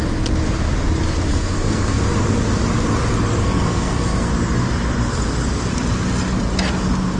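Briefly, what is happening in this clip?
Steady road noise while cycling in city traffic: a constant low rumble of wind and tyres with motor traffic around.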